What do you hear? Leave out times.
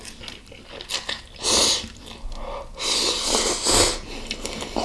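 Hot instant cup-ramen noodles being slurped in repeated short bursts, with chewing in between.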